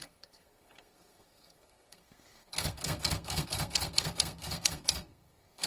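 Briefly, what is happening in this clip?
Royal HH manual typewriter being worked hard.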